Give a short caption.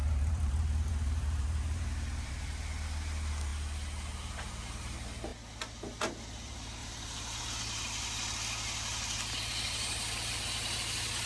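1970 Mercedes-Benz 280SL's 2.8-litre straight-six idling steadily after a cold start.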